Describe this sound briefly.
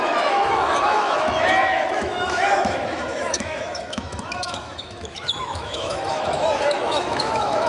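Basketball being dribbled and bounced on a hardwood gym floor during live play, with players and spectators calling and shouting over it in a gymnasium.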